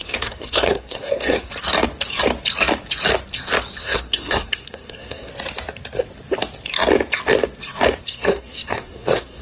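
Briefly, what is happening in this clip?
Teeth biting and crunching a block of hard clear ice.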